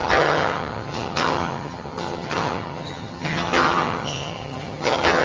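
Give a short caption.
Squash rally in a glass-walled court.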